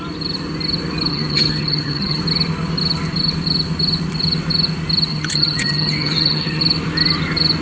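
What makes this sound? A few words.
insect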